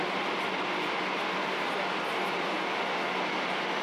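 Jet engines of an Airbus A320-family airliner at taxi power, giving a steady, even rush with a faint low hum underneath.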